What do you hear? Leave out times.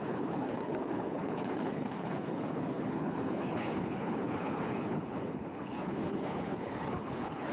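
Aerial fireworks going off in a continuous barrage: many shell bursts and crackles in quick succession, overlapping into a steady din.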